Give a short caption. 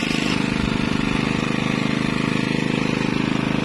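An engine on a fishing boat running steadily at close range, with a fast, even chug.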